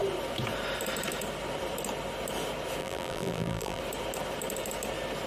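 Light clicks of a computer keyboard and mouse, coming in scattered short runs, as text is selected and edited.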